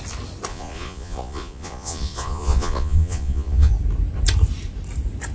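Close-up eating of crispy fried whole chicken: chewing with scattered small crunches and wet mouth clicks, fairly quiet.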